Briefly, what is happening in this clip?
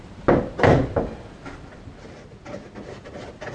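Knocks and clatter of metal parts and hand tools being handled.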